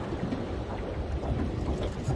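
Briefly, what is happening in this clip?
Wind buffeting the microphone in a low, steady rumble over the wash of the sea around a small open boat.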